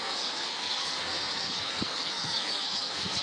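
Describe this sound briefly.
Garden ambience: a dense, steady chorus of high chirping, with wind moving through the trees underneath.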